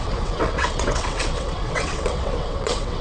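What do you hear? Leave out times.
Gloved hands opening a cardboard trading-card box and pulling out the wrapped cards.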